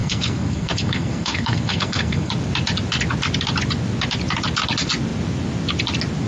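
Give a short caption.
Typing on a computer keyboard: a quiet, uneven run of keystroke clicks with short pauses between bursts.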